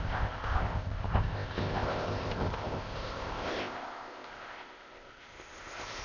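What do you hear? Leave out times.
Wind buffeting an action camera's microphone during a downhill ski run, with the hiss of skis sliding over snow.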